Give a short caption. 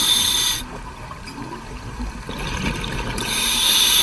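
A scuba diver breathing through a regulator underwater.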